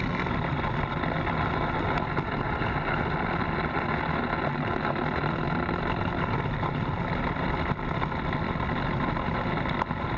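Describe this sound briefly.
Polaris RZR side-by-side engine running steadily as it drives a dirt and gravel track, picked up by a camera mounted on its bumper, the engine mixed into a constant wash of driving noise.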